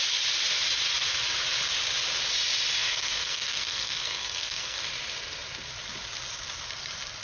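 Takoyaki batter sizzling as it is poured into the hot, oiled hollows of a takoyaki pan. The hiss is strongest at first and slowly dies down.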